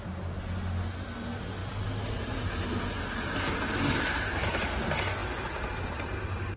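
00 gauge model train running along the track and passing close by, a steady low motor hum under a rumbling running noise that builds to its loudest about four seconds in. The sound cuts off abruptly near the end.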